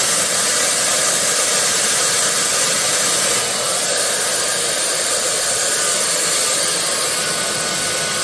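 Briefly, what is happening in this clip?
Conair InfinitiPRO DigitalAIRE hair dryer with a diffuser attachment, switched on with a short rising whine as it spins up. It blows steadily on its high fan setting.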